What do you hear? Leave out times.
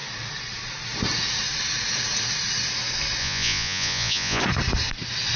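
Thin stream of tap water running into a bathroom washbasin, a steady hiss.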